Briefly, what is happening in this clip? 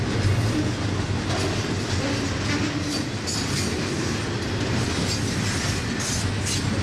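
Double-stack intermodal container train of loaded well cars rolling steadily past: a continuous rumble of steel wheels on rail, with irregular clicking and clacking as the wheels pass over the rail joints.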